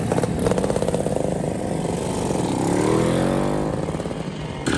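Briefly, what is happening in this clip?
Classic Bultaco and Montesa two-stroke motorcycle engines running in a string of short clips, the engine sound changing abruptly at each cut.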